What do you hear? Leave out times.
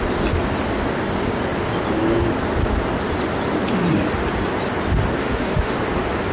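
Insect chirping in a fast, even, high-pitched pulse that keeps going without a break, over a steady outdoor hiss.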